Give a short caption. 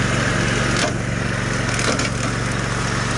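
Swisher Brush King tow-behind rough-cut mower running steadily, its Kawasaki engine under load while the blade cuts through brush and tall weeds, with the towing subcompact tractor's engine running as well. A few sharp ticks sound now and then.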